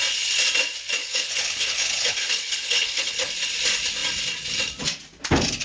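Hand chain hoists clattering: fast, dense rattling and clicking of the chains while a boat hull hanging from them is turned, in sped-up audio. A single dull thump comes about five and a half seconds in.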